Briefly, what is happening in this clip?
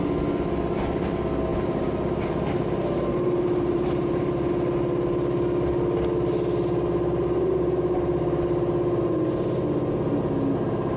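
Interior running noise of a Nose Electric Railway ex-Hankyu electric train, with a steady electrical hum.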